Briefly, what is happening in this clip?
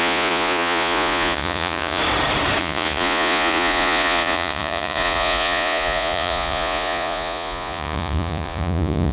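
Freight train cars rolling past at close range, a steady rumble of wheels on rail with thin, steady high ringing tones from the wheels.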